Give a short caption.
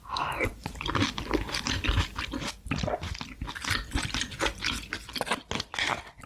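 Close-miked eating of soy-sauce marinated crab: crunching and chewing, with many short clicks and smacks.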